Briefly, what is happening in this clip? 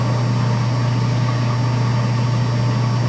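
Reef aquarium equipment running: a steady low hum under an even hiss, unchanging throughout.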